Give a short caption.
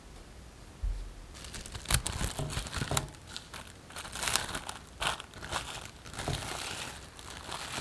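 Plastic cling wrap crinkling as it is pulled and pressed over a glass bowl of bread dough.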